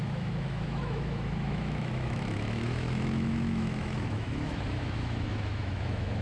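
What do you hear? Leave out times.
ATV engine running under throttle, its pitch rising and falling as the quad bike is ridden through muddy water, over a steady rushing noise.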